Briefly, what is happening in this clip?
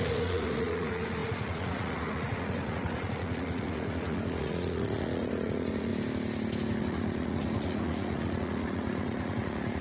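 Motor vehicles passing on the adjacent highway.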